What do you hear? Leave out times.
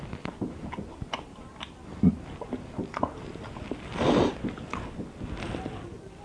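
A person eating by hand: chewing and biting food, with scattered small clicks and wet mixing sounds of fingers working rice on a plate.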